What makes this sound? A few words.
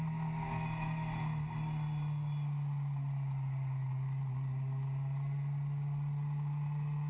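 motorcycle engine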